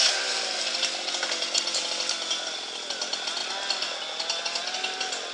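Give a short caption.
Gas chainsaw cutting through an ash trunk.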